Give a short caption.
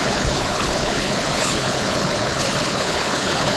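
Mountain creek rushing steadily over rocks and a small cascade, with a few faint ticks.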